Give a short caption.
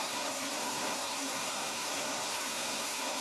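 Shop vacuum running steadily with its nozzle at the cutting tool, together with a lathe boring and facing a fibre-reinforced phenolic gear blank.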